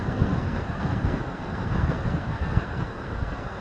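Steady rush of water pouring from the dam's outlet gates into the tailwater, with wind buffeting the microphone in uneven low gusts.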